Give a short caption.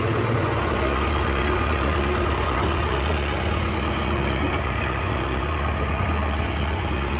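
Backhoe loader's diesel engine running steadily at low revs while towing a wheeled concrete mixer hooked to its arm.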